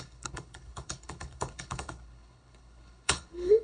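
Typing on a computer keyboard: a quick run of keystrokes that stops about two seconds in, followed by one sharp click and a brief rising tone near the end, over a low steady hum.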